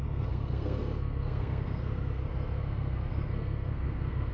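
Motorcycle engine idling steadily while stopped, a loud, even low rumble, with light street traffic around.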